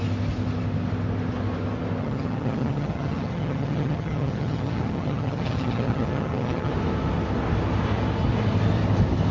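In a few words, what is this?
diesel locomotive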